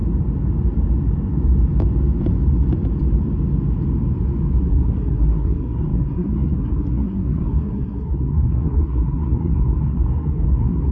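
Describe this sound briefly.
Steady low rumble inside a Boeing 737-800 passenger cabin, with a constant hum over it and a few faint clicks.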